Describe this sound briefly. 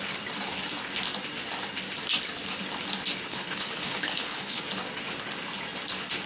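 Thin stream of water running from a bathtub spout and splashing into the tub. Many small irregular clicks and splashes come through as a cat laps at the stream.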